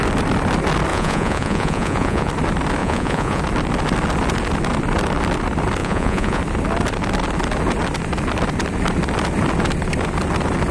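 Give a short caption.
Steady wind rush on the microphone of a moving motorbike, with the bike's engine and road noise underneath.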